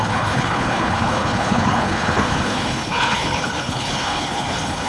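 Steady urban traffic noise, with a short horn toot about three seconds in.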